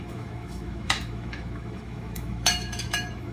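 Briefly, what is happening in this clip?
Spoons and clam shells clinking against ceramic bowls.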